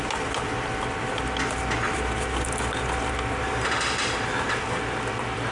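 Small clicks and rustling of a braided rubber hose and its fitting being handled, heard over a steady low hum.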